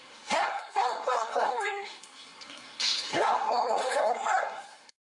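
A dog barking and yipping in several short, sharp calls, cut off abruptly about five seconds in.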